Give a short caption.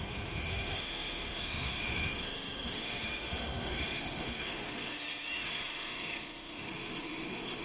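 A freight train of four-axle cement wagons rolls slowly past behind an ITL Blue Tiger diesel locomotive, its wheels giving a steady high-pitched squeal over the low rumble of the train.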